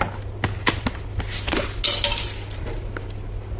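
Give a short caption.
Scattered plastic clicks, taps and light rattles as a battery-operated Thomas the Tank Engine toy piano is handled: its battery compartment opened, batteries fitted and the cover clipped back on.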